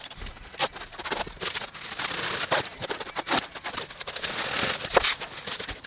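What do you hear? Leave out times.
A pressure washer running with its jet spraying.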